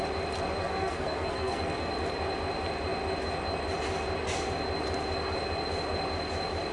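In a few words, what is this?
diesel locomotive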